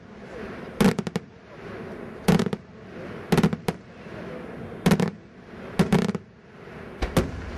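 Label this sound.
fireworks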